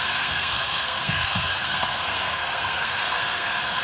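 Handheld heat gun blowing steadily, an even whoosh of air with a faint steady whine, drying freshly brushed paint.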